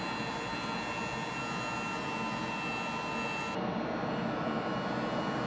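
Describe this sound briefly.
Electric air blower forcing air through a hose into a brick charcoal forge: a loud, steady rush with a whine.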